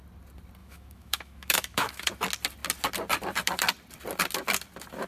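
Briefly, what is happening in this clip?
Scissors cutting through a large thin-walled plastic water jug.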